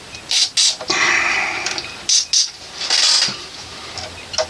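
DeoxIT contact cleaner hissing from an aerosol can through its extension straw, sprayed into a turntable's switch in several short spritzes, the longest about a second in. The spray cleans dirty, sticky contacts.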